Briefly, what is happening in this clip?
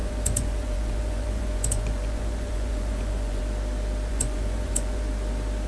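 Computer mouse buttons clicking: about eight short, sharp clicks at irregular intervals, some in quick pairs, as vector nodes are selected and dragged. A steady low electrical hum runs underneath.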